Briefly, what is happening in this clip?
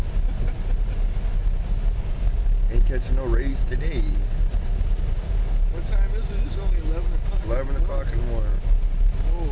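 Steady low rumble of a car's engine and tyres heard inside the cabin while driving on a snow-covered road, with indistinct voices now and then.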